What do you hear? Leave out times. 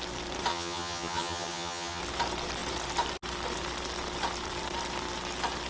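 Minced pork and chili bean sauce sizzling in a frying pan, stirred with a silicone spatula.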